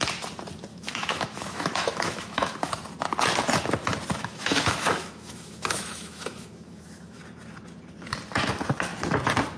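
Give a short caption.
A paper envelope being ripped open by hand: paper tearing and crinkling in several irregular bursts with short pauses between.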